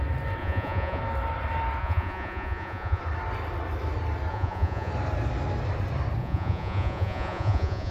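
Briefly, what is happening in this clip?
Jet airliner engines at takeoff power.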